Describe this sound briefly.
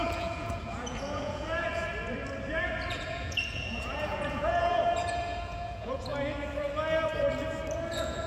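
Basketballs dribbling and bouncing on a hardwood court in a large arena, with players and coaches talking and calling out over the bouncing.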